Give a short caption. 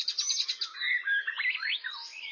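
Songbird singing continuously: long bursts of rapid, high twittering trills alternate with short runs of quick whistled notes.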